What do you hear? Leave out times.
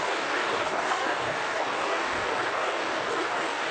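Steady rushing water: an even hiss with no separate splashes or surges.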